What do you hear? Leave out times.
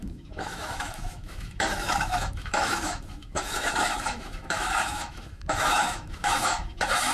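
A metal spatula scrapes and stirs dried acorn skins on a hot iron griddle, in repeated short scraping strokes.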